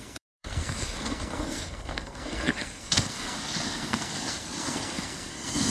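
Wind rumbling and buffeting on a phone microphone, with a few short scuffs around the middle. The sound drops out completely for a moment just before half a second in.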